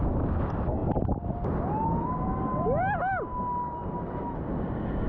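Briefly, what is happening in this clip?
Whitewater rapid rushing and crashing around a kayak, with spray and water hitting the helmet camera.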